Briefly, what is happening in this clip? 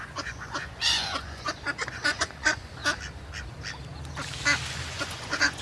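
Ducks quacking: many short calls in quick, irregular succession.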